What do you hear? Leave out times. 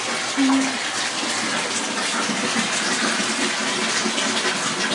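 Bathroom sink faucet running steadily, water streaming into the basin.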